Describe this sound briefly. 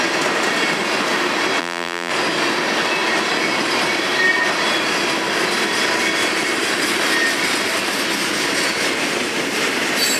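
Freight train cars rolling past: a steady, continuous rumble of steel wheels on the rails.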